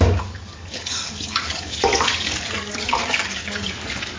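Water splashing and sloshing in a stainless steel bowl as chopped snake pieces are rinsed by hand in a sink. A loud knock about a quarter second in and a softer one about two seconds in.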